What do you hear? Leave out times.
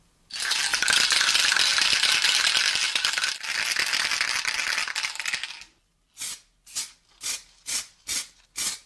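Aerosol spray paint can hissing as black paint is sprayed onto a hammer head.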